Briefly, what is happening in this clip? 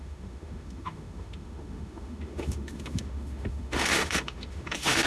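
Eating in a car.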